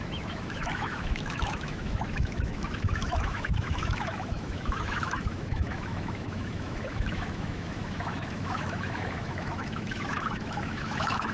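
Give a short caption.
Small lake waves lapping and splashing in irregular bursts.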